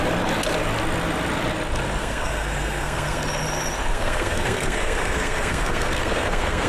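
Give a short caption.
Road traffic heard from a moving bicycle.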